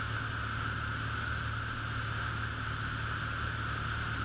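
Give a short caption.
Piper PA-25 Pawnee's piston engine and propeller running steadily in flight, heard from inside the cockpit.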